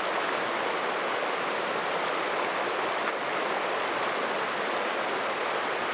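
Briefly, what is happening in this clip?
Shallow alpine creek rushing over a bed of rocks and cobbles in a steady, unbroken rush of water.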